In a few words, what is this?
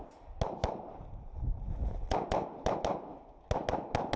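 pistol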